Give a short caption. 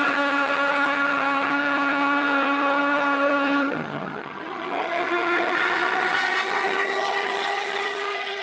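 Indy car Honda V8 engine at racing speed, a loud, steady high-pitched whine.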